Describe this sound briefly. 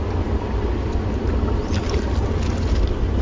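Wind buffeting the microphone outdoors, a steady low rumble.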